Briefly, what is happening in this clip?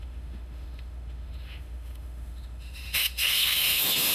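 Compressed-air blow gun hissing loudly as it blows a spray rig's filter screen and screw dry.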